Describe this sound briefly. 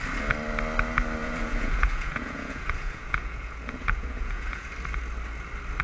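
Dirt bike engines revving up and down on the trail as the riders work the throttle and shift, with a steady rush of wind and engine noise underneath.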